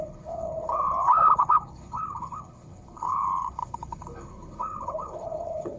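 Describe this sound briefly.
Zebra dove (perkutut) cooing.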